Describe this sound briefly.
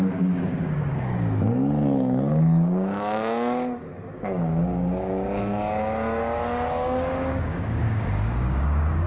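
Modified cars pulling away one after another, among them a yellow Honda Civic hatchback and a purple widebody Nissan 350Z with its V6. The engines rev hard, their pitch repeatedly rising and falling as they accelerate and change gear.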